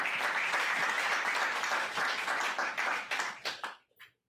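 Audience applauding after a poem; the clapping dies away about three and a half seconds in.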